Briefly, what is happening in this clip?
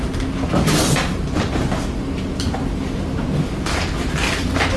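Cardboard box flaps being pulled open and folded back: scraping and rustling of cardboard with scattered knocks.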